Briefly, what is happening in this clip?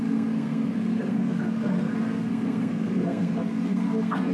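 Playback of a self-filmed video over room speakers: a steady low hum with faint, indistinct voices in it.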